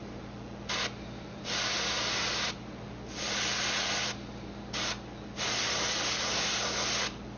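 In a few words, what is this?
airbrush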